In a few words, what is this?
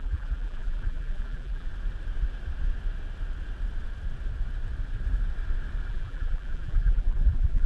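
wind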